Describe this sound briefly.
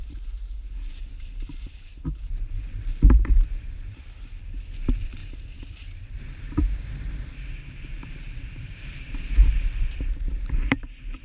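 Skis sliding and carving over groomed snow with a steady scraping hiss, over a low wind rumble on the microphone.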